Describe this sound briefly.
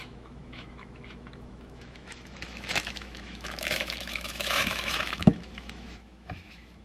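Someone eating a salad-and-toast plate: chewing and crunching, with scattered sharp clicks from a fork on a ceramic plate.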